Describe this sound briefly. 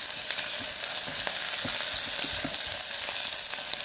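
Sliced onions sizzling steadily in olive oil in an electric pressure cooker's inner pot on sauté mode, with fine crackling, while a silicone spatula stirs them.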